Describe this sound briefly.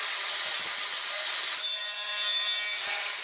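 Corded oscillating multi-tool with a diamond grout blade running steadily, held clear of the work, giving a buzzing whine.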